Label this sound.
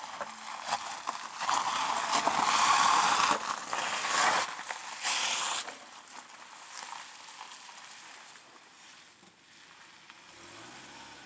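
car tyres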